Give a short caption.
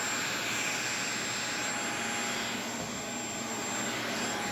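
Shark stick vacuum running continuously as its floorhead is pushed over a shaggy rug: a steady rush of suction with a thin, high steady whine from the motor.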